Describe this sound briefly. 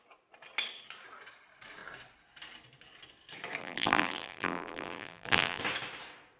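Marbles rolling and clattering through a plastic GraviTrax PRO Vertical marble run: a busy rattle of clicks and sharp knocks.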